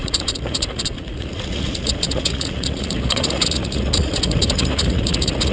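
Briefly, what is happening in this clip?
Mountain bike clattering and rattling down a rough dirt singletrack, with sharp knocks at irregular moments over a steady low rumble of tyres and wind on the microphone.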